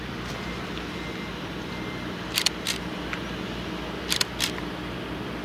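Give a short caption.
A steady low mechanical drone, with short sharp clicks that come mostly in pairs.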